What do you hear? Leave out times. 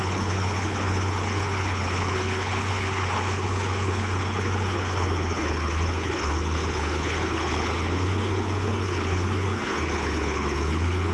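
Komatsu D58E bulldozer's diesel engine running hard as the dozer works against a stuck dump truck.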